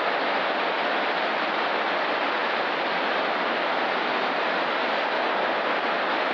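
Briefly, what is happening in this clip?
Steady wash of ocean surf, an even hiss with no single breaking wave standing out.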